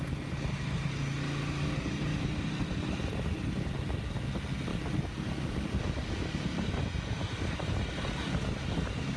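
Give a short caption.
Motorcycle engine of a tricycle (a motorcycle with a passenger sidecar) running, heard from inside the sidecar.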